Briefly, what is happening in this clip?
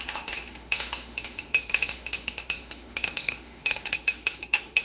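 A metal spoon stirring quickly in a cup and clinking against its sides, dissolving coffee.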